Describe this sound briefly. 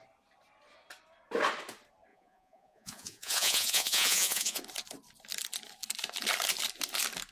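Foil wrapper of a trading-card pack crinkling and being torn open by hand. The crackling comes in several bursts with short quiet pauses between.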